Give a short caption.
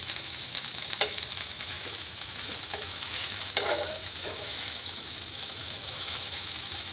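Masala-coated fish pieces sizzling steadily as they shallow-fry in oil on a flat nonstick tawa, with a few light clicks.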